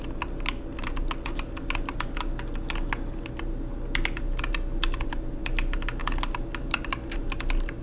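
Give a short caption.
Continuous typing on a Niu Mini 40% aluminium mechanical keyboard fitted with lubed and filmed C³Equalz TKC Kiwi tactile switches and PBT keycaps: a dense, fast run of key clacks, with a few brief lulls.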